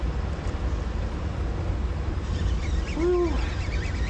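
Steady low rumble of wind and river water below the dam. About three seconds in comes one short hoot-like call that rises and falls in pitch.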